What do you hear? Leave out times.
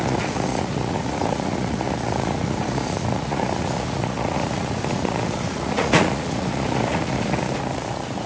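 Calico kitten purring steadily close up.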